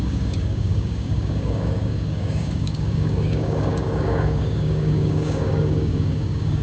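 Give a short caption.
A steady low hum and rumble runs throughout, from an unidentified motor or machine.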